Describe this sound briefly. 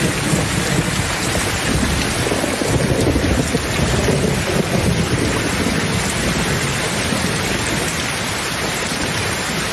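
Steady heavy rain with a low, rolling rumble of thunder.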